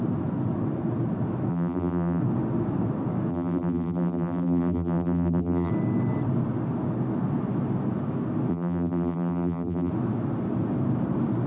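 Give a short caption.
Fiat 500 TwinAir's 875 cc turbocharged two-cylinder petrol engine and tyre noise, heard from inside the cabin while driving along.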